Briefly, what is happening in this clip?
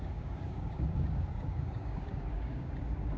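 Steady road noise inside a delivery van's cab cruising at highway speed: a continuous rush of tyre and wind noise over a low engine drone.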